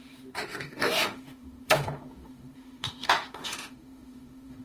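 Hard plastic clicks and rubbing as a 3D-printed PETG cable clip is fitted to the edge of a wooden desk and a USB cable is pressed into it. There are half a dozen or so short sharp clicks spread through, over a faint steady hum.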